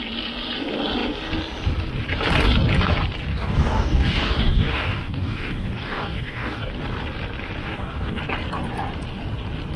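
Mountain bike rolling down a dirt singletrack: tyres rumbling over rough ground with rattles and knocks from the bike, and a rushing noise of moving air. It is loudest and bumpiest from about one and a half to four and a half seconds in, then settles into a steadier rolling rush.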